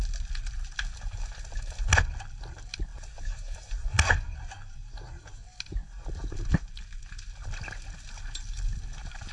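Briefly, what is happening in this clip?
Underwater sound during a freediving spearfishing dive: a low rush of water movement.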